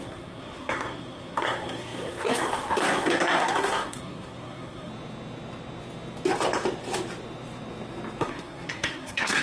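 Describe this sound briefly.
Empty aluminium beer can being pushed and batted across a hardwood floor by a small dog, clattering and scraping in about six short bursts with quiet spells between.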